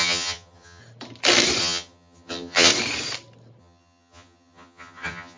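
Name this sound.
impact wrench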